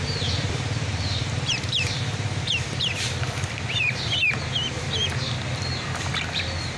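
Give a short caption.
Ducklings peeping: many short, high, falling peeps in quick runs, over a steady low hum.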